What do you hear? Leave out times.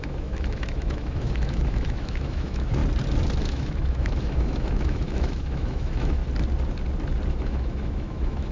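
Suzuki Jimny driving on a dirt road, heard from inside the cabin: a steady low engine and road drone.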